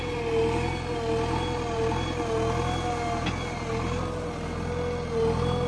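JCB 3DX backhoe loader's diesel engine running steadily under a loud, slowly wavering whine, the hydraulics working as the machine digs. A faint click comes about halfway through.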